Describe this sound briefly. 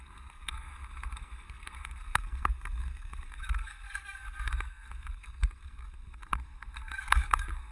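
Mountain bike descending a rough gravel trail, heard from a handlebar-mounted camera: low rumbling from the tyres and wind on the microphone, with rattling and frequent sharp knocks as the bike goes over bumps.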